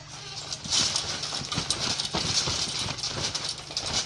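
Children bouncing on a garden trampoline: a run of short, irregular thuds on the mat, about two a second, starting about a second in.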